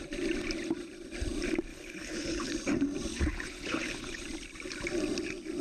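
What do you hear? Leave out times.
Muffled underwater noise of seawater moving around a waterproof camera held by a snorkeller: a low, uneven rushing and sloshing.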